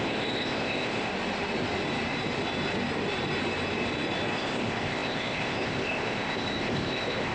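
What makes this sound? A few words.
factory machinery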